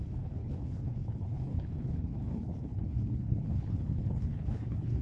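Low, steady rumble of Terran 1's nine methane-fueled Aeon 1 rocket engines as the rocket climbs, growing slightly louder.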